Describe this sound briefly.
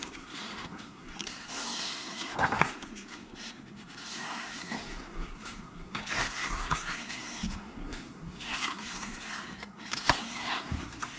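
Pages of a paperback book being turned one after another.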